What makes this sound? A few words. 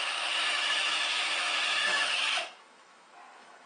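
drill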